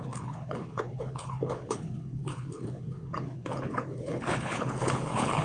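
Close-up chewing of a bite of taco in a hard-fried corn shell: faint, irregular crunchy clicks, a little fuller near the end.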